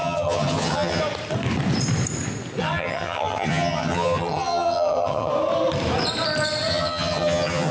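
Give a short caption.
Indoor basketball game sounds on a gym floor: a ball bouncing on hardwood, frequent short high squeaks of sneakers, and players shouting, all reverberating in the gymnasium.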